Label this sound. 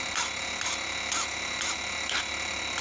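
pliers on anvil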